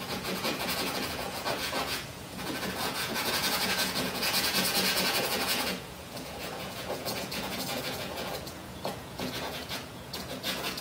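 Stick of charcoal scratching and rubbing across the drawing surface in continuous strokes, broken by a few brief pauses.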